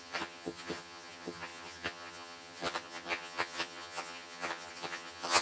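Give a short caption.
Water drops dripping and tapping irregularly around the microphone: scattered sharp ticks, a few close together, none in a steady rhythm.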